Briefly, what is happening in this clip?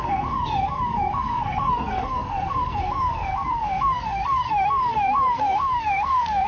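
Emergency vehicle siren on a fast yelp.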